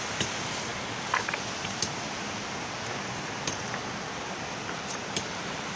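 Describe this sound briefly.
Steady rushing noise of the Torsa river in flood, with a few scattered sharp ticks over it.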